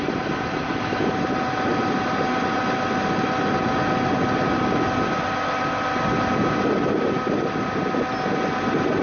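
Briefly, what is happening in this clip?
Kubota DC-105X combine harvester's diesel engine running steadily while the unloading auger discharges rice grain. There is a steady whine over a dense, even mechanical rumble.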